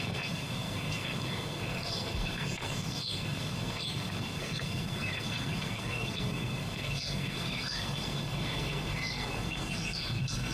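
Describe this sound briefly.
Small birds chirping and twittering, with a steady low hum underneath.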